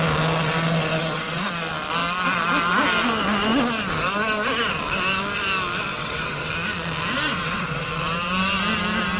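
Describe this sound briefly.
Radio-controlled model racing boats running flat out on open water, their motors giving a continuous high whine that wavers up and down in pitch as they throttle and pass.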